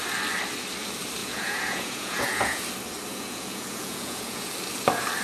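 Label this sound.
stir-frying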